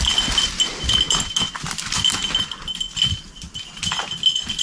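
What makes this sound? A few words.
dog bell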